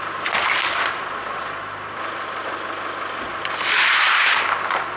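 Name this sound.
car tyre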